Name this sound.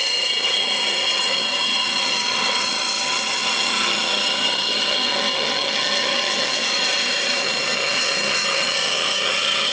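bench grinder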